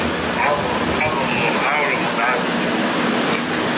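Short fragments of a voice speaking over a steady low drone.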